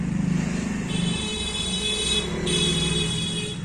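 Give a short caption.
Road traffic going by.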